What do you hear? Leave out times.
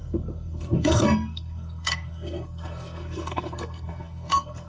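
Washing up at a small stainless-steel sink: a glass bowl is scrubbed with a sponge, with a few sharp glass clinks.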